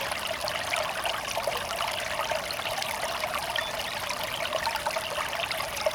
Berlin Buch, Lietzengraben / Graben 30 Hobrechtsfelde - water flow
sound of water flow near confluence of Graben 30 and Liezengraben ditches
(Tascam DR-100 MK3)
Deutschland, 17 April